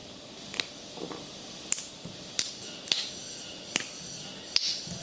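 Fresh green beans snapped into short pieces by hand, about six crisp snaps roughly a second apart.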